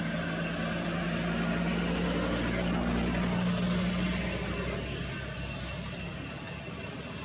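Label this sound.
vehicle engine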